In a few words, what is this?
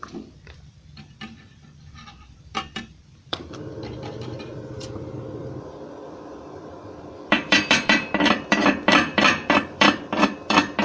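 chipping hammer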